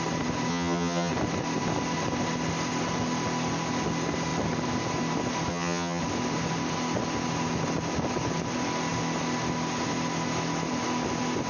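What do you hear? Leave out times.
Three outboard motors at the stern of a speedboat running steadily at speed, a constant drone over the rush of the churning wake.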